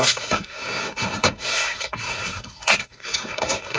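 A bone folder rubbing and scraping along the creases of folded kraft card stock as the folds are burnished. There is a light tap about a second in and a sharp knock about two and a half seconds in.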